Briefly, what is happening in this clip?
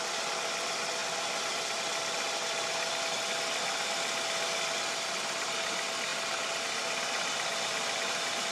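Car petrol engine idling steadily while warm, with a persistent knock that the owner hears only when the engine is hot and at idle and has not been able to trace.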